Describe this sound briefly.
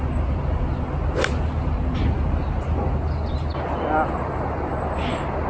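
An 8 iron striking a golf ball teed high off grass.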